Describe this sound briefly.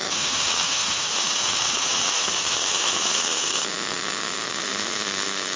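Steady crackling hiss of a MIG (wire-feed) welding arc laying a bead around a tube in a thin steel barrel lid.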